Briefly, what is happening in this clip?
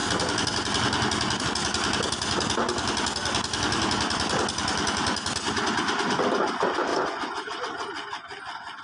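Motor of a construction material hoist raising its bucket up a lattice tower.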